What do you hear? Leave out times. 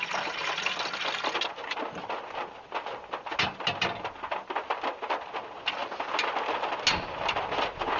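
Heavy rain drumming on the metal roof of a VW Beetle, heard from inside the car as a dense, steady patter of drops.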